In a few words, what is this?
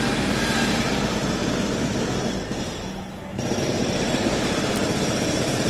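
train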